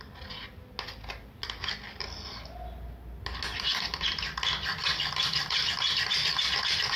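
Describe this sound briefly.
Rapid scraping and clicking of a utensil stirring slime mixture in a bowl. It comes in two spells.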